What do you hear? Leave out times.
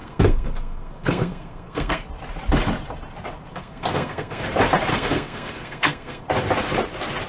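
Trading card boxes and packs being handled: scattered clicks and knocks.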